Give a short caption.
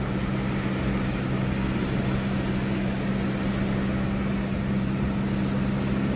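A vehicle driving, heard from inside the cab.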